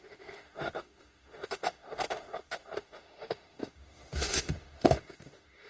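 A small cardboard and plastic product box for a phone holder being opened by hand: irregular clicks, crinkles and rustles of packaging, with two louder rustles near the end.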